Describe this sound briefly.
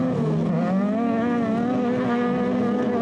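Autocross race car engines at full throttle on a loose dirt track. First one engine revs up and down.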